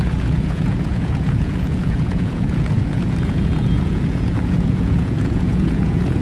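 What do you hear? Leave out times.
Steady rain falling over the low, continuous rumble of city road traffic.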